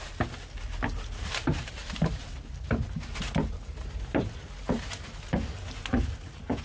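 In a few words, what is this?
footsteps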